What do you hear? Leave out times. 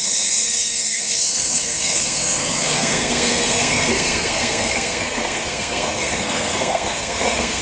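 Passing electric train on the adjacent track.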